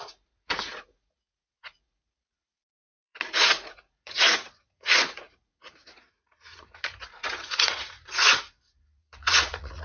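Freshly sharpened Lie-Nielsen No. 5 plane iron slicing through a sheet of paper held in the air. Soft paper rustles come first, then a run of about eight short, crisp cuts. The clean slicing shows a keen edge.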